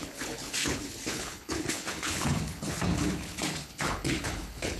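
Footsteps of several people in sandals hurrying down stairs: irregular taps and thuds.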